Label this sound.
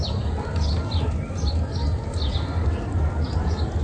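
bird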